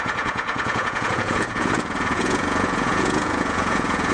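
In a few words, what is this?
golf cart engine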